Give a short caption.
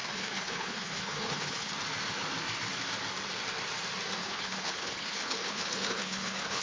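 N gauge model trains running on the layout, including a Dapol Class 52 Western diesel being run in: a steady whirr of small electric motors with the rattle of wheels on the track.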